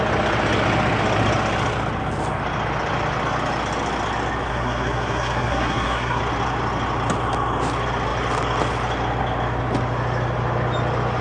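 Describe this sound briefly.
Heavy-truck diesel engine idling steadily, a constant low hum under a broad rush of noise.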